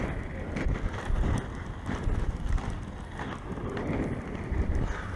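Inline skate wheels rolling over rough asphalt: a steady grinding rumble broken by irregular bumps and knocks, with a sharp knock near the end, and wind on the microphone.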